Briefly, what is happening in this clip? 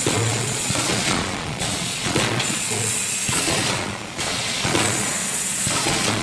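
Automatic plastic-film wrapping and shrink-packaging machine running: a steady hissing mechanical noise of the conveyor and film-wrapping mechanism.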